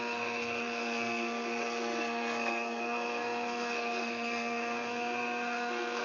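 Benchtop jointer running with a steady motor whine while a board is fed edge-down across its cutterhead, the knives shaving the wood. The whine drops slightly in pitch under the cut and picks back up near the end.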